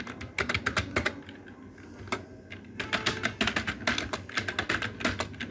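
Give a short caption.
Typing on a computer keyboard: bursts of rapid keystrokes with short pauses between them.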